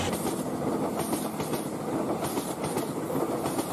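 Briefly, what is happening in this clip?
Train horn sounding over the rumble and clickety-clack of a passing train, in spliced clips.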